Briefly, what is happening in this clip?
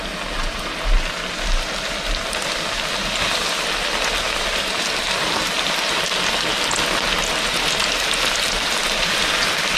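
Corn-flour-dredged fish fillets frying in hot oil in a cast-iron skillet: a steady crackling sizzle that grows louder as more fillets go into the pan.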